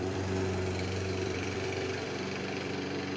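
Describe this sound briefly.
Craftsman walk-behind gas lawn mower engine running steadily while cutting grass.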